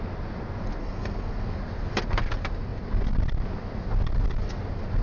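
Road and wind noise inside a car moving at motorway speed: a steady low rumble that swells louder after about three seconds. A few sharp clicks come about two seconds in.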